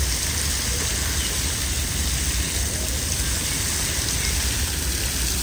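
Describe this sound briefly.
Park fountain running: a steady wash of spray falling and splashing onto water, with a steady low rumble underneath.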